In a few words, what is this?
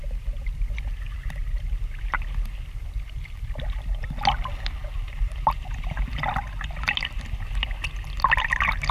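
water splashing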